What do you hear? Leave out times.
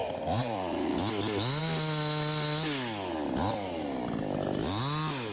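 Anbull 52cc two-stroke chainsaw cutting the limbs of a fallen tree. It idles steadily.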